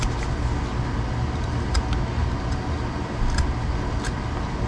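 Box cutter blade shaving excess plastic off a hard plastic RC kit part: a few small, sharp scrapes and clicks, over a steady low hum.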